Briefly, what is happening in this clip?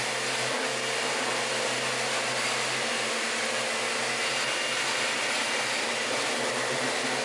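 Pressure washer running steadily, its high-pressure water jet hissing against the enclosure's metal walls and wire mesh, over a steady low motor hum.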